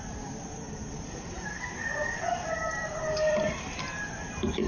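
A rooster crowing in the background, a drawn-out pitched call about two seconds in. Near the end, a few sharp knocks as the plastic gimbal is handled and set down on the table.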